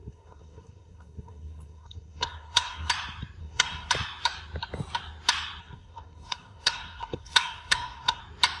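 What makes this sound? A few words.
monkey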